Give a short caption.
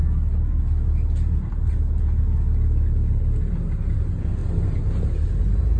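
Stagecoach bus in motion, heard from inside the passenger cabin: a steady low engine and road rumble.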